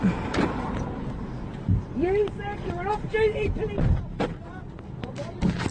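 A single heavy thump about three and a half seconds in, heard from inside a car, with a raised voice outside just before it.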